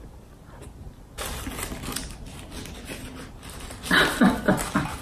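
Paper sandwich wrapper crinkling and rustling as it is unwrapped, with a run of louder crackles about four seconds in.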